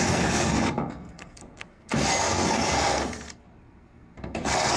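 Cordless drill with a step drill bit cutting through the rusty sheet steel of a 1954 VW Beetle body, in three harsh bursts of one to two seconds each with short pauses between. The rust holes are being bored out round, ready to be filled with plug patches.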